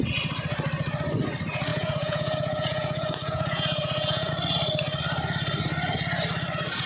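Motorcycle engine running steadily at low speed while being ridden, with an even, fast low pulse and a steady hum.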